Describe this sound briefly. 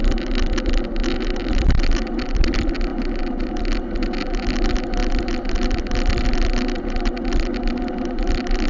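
A vehicle's engine running with a steady drone at constant speed, with a rough, uneven buffeting noise over it.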